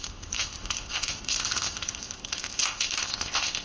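Foil wrapper of a Pokémon trading-card booster pack crinkling and tearing as it is opened by hand: a run of irregular crackles.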